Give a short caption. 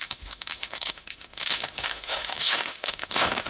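Foil trading-card pack wrapper being torn open and crinkled in the hands.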